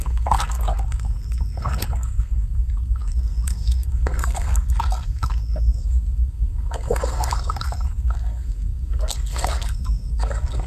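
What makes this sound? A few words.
footsteps in mud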